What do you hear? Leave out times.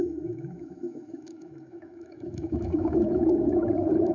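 Underwater sound picked up by a submerged camera.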